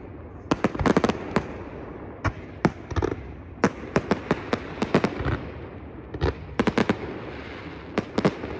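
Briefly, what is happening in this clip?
Aerial fireworks display: shells bursting in volleys of rapid bangs and pops, one cluster after another, with a few short lulls between volleys.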